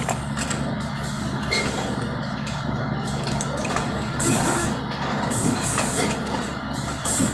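Steady hum of factory machinery, with scattered light clinks of small metal parts being handled and dropped into plastic trays.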